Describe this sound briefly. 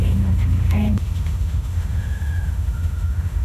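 Wind buffeting the microphone on an open shore.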